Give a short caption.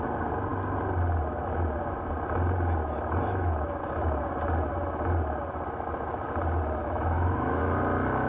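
Dirt bike engine running as the bike rides a rough dirt track.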